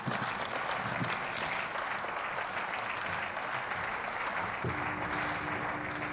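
Applause from members of the German Bundestag in the plenary chamber: many hands clapping steadily at the end of a speech. About four and a half seconds in there is a knock, and a steady low tone sets in under the clapping.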